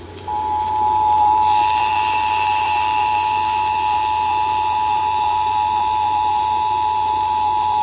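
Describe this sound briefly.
Emergency Alert System test tones played through a portable radio's speaker.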